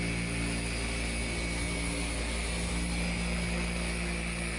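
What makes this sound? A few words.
orbital polisher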